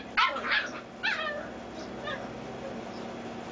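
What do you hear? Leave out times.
Dachshund puppies yipping and barking while play-fighting. The calls are short and high-pitched and come in quick clusters of several, with brief pauses between.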